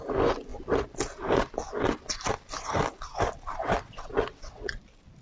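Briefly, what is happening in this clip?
Soft shaved ice, coloured purple, being bitten and chewed close to a clip-on microphone: a rapid, irregular run of crunches.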